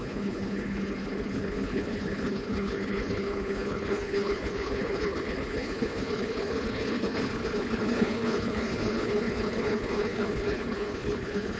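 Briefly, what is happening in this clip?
Tractor-driven flour mill and oil expeller running steadily: a constant loud mechanical hum with a fast, even engine beat underneath.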